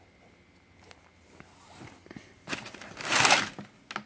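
A few faint handling ticks, then a rustle of shoebox tissue paper lasting about a second near the end.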